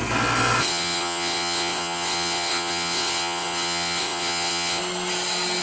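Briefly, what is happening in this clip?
Taft-Peirce surface grinder running, its wheel grinding the steel vise jaws under flood coolant on a half-thousandth pass: a steady motor hum with a grinding hiss that pulses as the table moves back and forth.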